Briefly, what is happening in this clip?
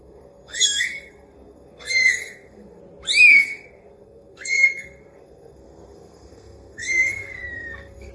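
Very young kitten mewing.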